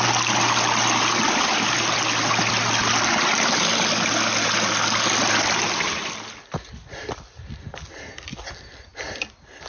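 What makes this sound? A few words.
footsteps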